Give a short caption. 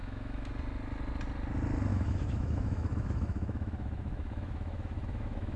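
Dirt bike engine running as the bike rides off down a dirt road. Its note rises and eases several times as the rider opens and closes the throttle.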